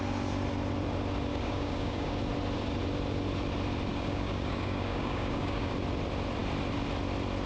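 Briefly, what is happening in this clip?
Motorcycle engine running at a steady cruising speed, one even drone that holds its pitch, with wind noise on the microphone.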